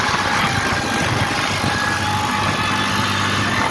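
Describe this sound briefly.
ATV (quad bike) engine running steadily, with a faint whine over a continuous rushing noise.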